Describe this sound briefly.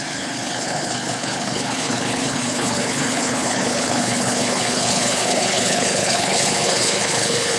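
Small engine of a truck-mounted mosquito fogger running steadily, growing louder as the truck approaches.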